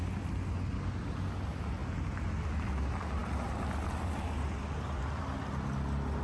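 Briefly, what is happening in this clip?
Road traffic on a city street.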